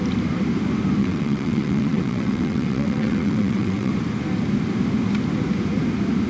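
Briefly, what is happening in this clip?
Steady low rumble of airliner cabin noise heard from inside the cabin, with the jet engines running and the air system going.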